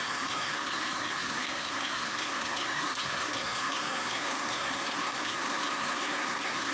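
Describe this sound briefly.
Stainless-steel scourer weaving machine running: a steady, fast mechanical clatter of rapid ticks from its rotating circular head.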